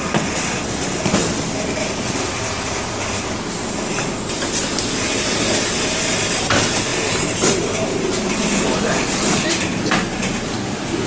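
Interior of a bus at a stop: the bus's engine running steadily, with a few sharp clicks and knocks near the start and again later on.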